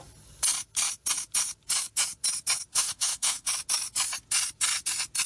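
Aerosol can of black paint spraying in rapid short bursts, about four a second, starting about half a second in. The can holds only the dregs of its paint.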